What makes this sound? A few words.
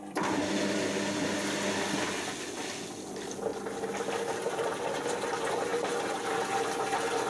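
washing machine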